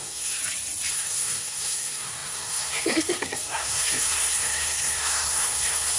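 Kitchen faucet's pull-down sprayer running, its water stream splashing steadily into a sink. A short voice-like sound comes about two and a half seconds in.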